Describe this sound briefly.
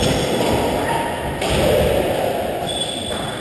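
Sounds of a doubles badminton rally in a sports hall: thuds and taps of footwork and racket strokes on the shuttlecock, echoing in the hall.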